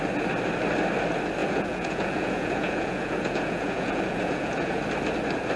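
Heavy downpour of rain: a steady, dense rush of water with a few faint ticks of individual drops.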